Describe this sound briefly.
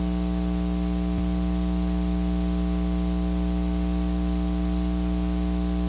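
Steady electrical mains hum with a layer of hiss and no other sound: the party sound has cut out, leaving only hum in the audio.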